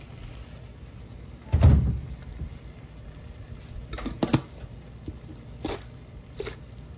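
Jarred tomato pasta sauce being emptied from a glass jar into a skillet of sausage and cream cheese: one dull, heavy thump about one and a half seconds in, then several light clicks and taps of the jar and a metal spoon against the pan.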